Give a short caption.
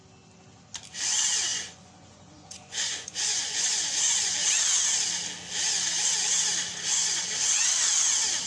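Budget corded hammer drill with a masonry bit boring into a wooden board.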